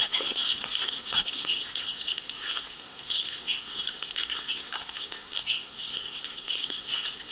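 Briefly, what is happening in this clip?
A cat eating from a saucer: faint, irregular clicking and smacking of its mouth and tongue as it chews and licks.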